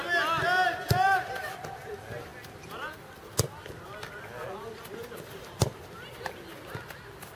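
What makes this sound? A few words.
football kick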